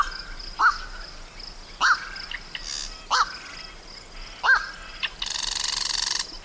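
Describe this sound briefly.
Black-crowned night heron calling.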